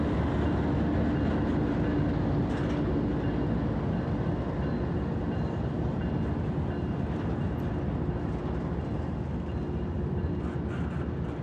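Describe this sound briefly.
A train rolling past with the rumble and clickety-clack of wheels on rail.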